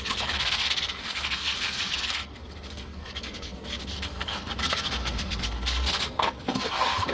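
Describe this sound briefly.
Dishes being hand-washed in a stainless steel sink: a soapy sponge scrubbing, with utensils clicking and knocking against each other.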